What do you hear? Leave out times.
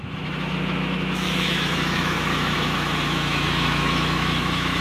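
Lucas Mill swing-blade sawmill: the engine runs throughout while the circular blade cuts through a log.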